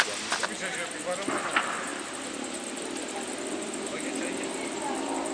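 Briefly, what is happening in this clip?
Indistinct background chatter of voices.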